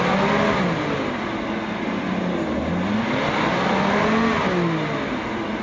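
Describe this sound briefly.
Engine of a six-wheel-drive off-road truck revved up and down again and again as it strains to climb out of a deep snow and mud rut. There are several short revs.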